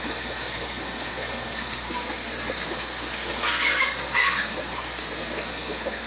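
A mame shiba puppy playing and play-biting, with rustling and two short vocal sounds about three and a half seconds in, followed by a sharp click near the end.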